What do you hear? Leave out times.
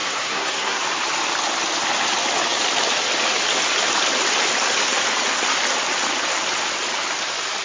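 Small mountain creek splashing down a low waterfall.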